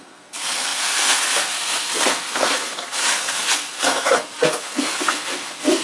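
Thin plastic shopping bag rustling and crinkling as hands rummage inside it, starting about half a second in, with a series of sharper crackles.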